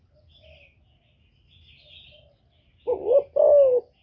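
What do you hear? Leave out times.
Female spotted dove cooing.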